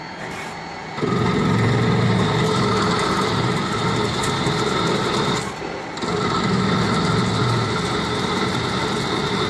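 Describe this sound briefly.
Small CNC lathe running, its spindle and drives giving a steady mechanical whine.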